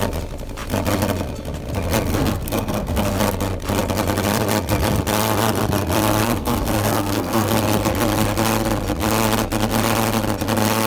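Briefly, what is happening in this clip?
Homemade valveless pulse jet engine, a 5-foot pipe, running with a loud rumble.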